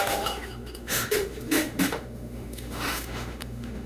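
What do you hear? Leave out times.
Metal spoon clinking and scraping against a ceramic soup bowl and plate while eating: scattered clinks.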